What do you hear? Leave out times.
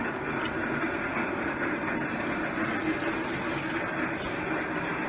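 Steady drone of workshop machinery running throughout.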